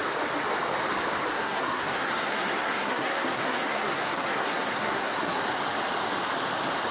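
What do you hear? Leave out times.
Mountain stream and a small waterfall rushing: a steady, even noise of falling and running water.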